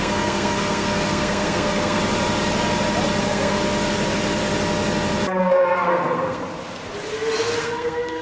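A steady machine hum with even tones for about five and a half seconds cuts off abruptly, then cattle moo: two long calls, the second one long and arching in pitch.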